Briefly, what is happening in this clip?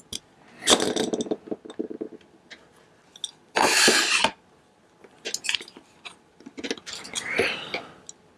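Utility knife blade cutting and scraping through the copper wire ends that stick out of a pass-through RJ45 connector, in a string of short bursts with pauses between, along with small handling clicks. The wires are hard to cut even with a brand-new blade.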